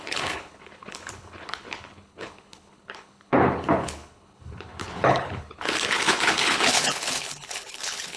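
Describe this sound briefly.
Plastic zip-top bag crinkling and rustling as flour and starch are poured in and chicken pieces dropped in, with a few sudden knocks of glass bowls and bag.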